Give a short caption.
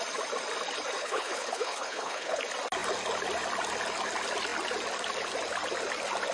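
Mountain stream water flowing steadily, an even rushing sound with no breaks.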